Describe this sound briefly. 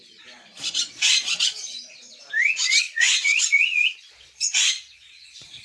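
A group of caged parrots, green parakeets and yellow-orange sun conures, calling with shrill squawks and chirps, some in quick wavering runs of notes, with wing flapping between the calls.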